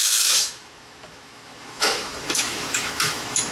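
Cordless drill running briefly, driving a seat belt mounting bolt tight, and stopping under half a second in. A few light metal clicks and knocks follow.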